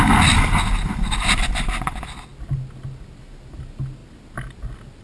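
Rushing wind-and-water noise on a sea kayak's camera microphone, cutting off suddenly about two seconds in. After that there are only light knocks and a few soft low thuds on the kayak.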